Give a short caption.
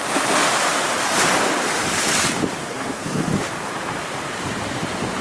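Storm surf washing and breaking over rocks during a hurricane, with strong wind buffeting the microphone. The sound swells into louder surges several times as waves come in.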